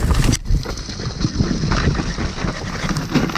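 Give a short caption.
Hardtail mountain bike ridden along a dirt trail: tyre rumble and wind on the microphone, with sharp clattering knocks over bumps.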